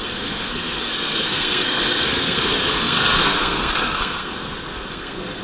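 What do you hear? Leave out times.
Sea surf: small waves breaking and washing through shallow water, with wind rumbling on the microphone.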